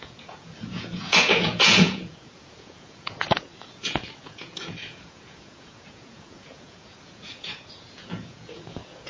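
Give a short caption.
Ratcheting spanner working a wheel nut onto a hub.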